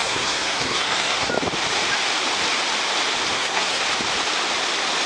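Waterfall and stream water rushing steadily, an even hiss.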